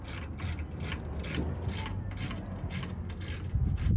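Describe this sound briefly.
Ratchet wrench clicking in two long runs of quick, even clicks as the trailer jack's mounting bolts are tightened, with a short break between the runs.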